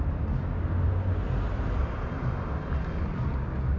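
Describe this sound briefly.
A car driving along a city street.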